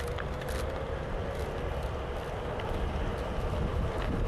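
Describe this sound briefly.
Wind rushing over the microphone of a camera carried by a rider on a moving Onewheel electric board.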